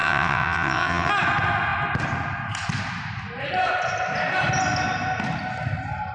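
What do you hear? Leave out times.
A basketball dribbled on a hardwood gym floor, with the bounces echoing in the large hall. A singing voice with long held and sliding notes runs over it and is the loudest sound.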